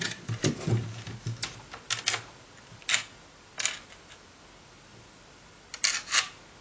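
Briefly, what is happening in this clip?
Hands handling a plastic smartphone cage rig and a thin stainless-steel wire lanyard tether: irregular clicks, taps and light knocks, with a few clusters of duller knocks as the frame is moved on the desk.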